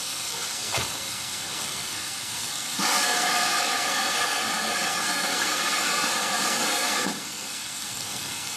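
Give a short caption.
Steam locomotive hissing steam.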